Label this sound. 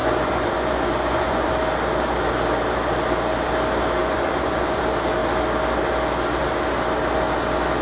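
freight train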